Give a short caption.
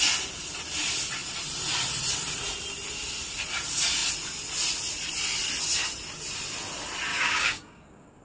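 Crinkling and rustling of clear plastic wrapping around packs of artificial marigold garlands.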